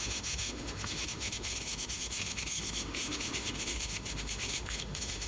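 Fibre pen scrubbing the gold contacts of a vintage Casio 31QS watch circuit board, a faint scratchy rubbing of rapid back-and-forth strokes. The pen is cleaning grease and corrosion off the contacts that feed the LCD.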